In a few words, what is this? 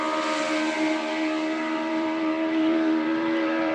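race car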